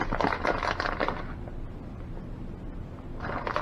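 Plastic bag of shredded cheese crinkling as it is handled and reached into, in two bouts: for the first second and a half, and again briefly near the end.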